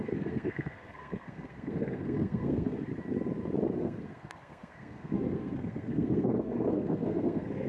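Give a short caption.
Gusty wind buffeting the microphone, swelling and easing, with a faint steady high whine underneath.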